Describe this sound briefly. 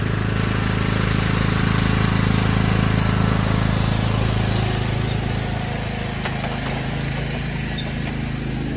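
Riding lawn tractor's engine running steadily while towing a lawn aerator.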